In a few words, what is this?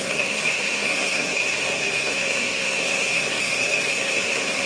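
lathe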